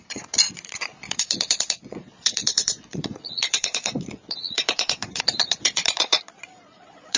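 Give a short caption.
A hand trowel scrapes on concrete and sand. There are a few faint scrapes first.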